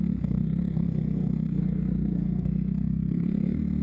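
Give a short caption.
Kawasaki KX250F's single-cylinder four-stroke engine running under the rider.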